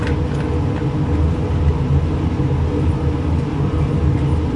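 A steady, low mechanical hum, with a few faint metallic clicks just after the start as a stainless-steel pressure cooker lid is twisted and seated.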